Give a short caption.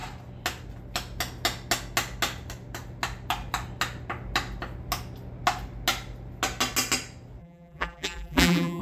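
A utensil repeatedly knocking and scraping against a frying skillet, many sharp taps at an uneven pace.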